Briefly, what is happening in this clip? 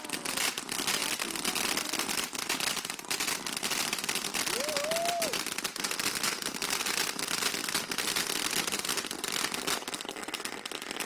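Ground fountain firework spraying sparks.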